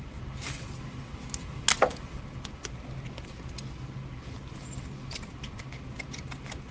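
Scissors snipping through duct-tape arrow fletchings: scattered faint snips and clicks, with one louder snip about one and a half seconds in.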